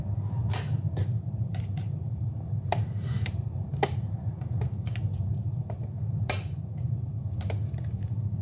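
Scattered light plastic clicks and taps as a pry tool works the laptop's keyboard ribbon-cable connectors and the cable is freed. A steady low hum runs underneath.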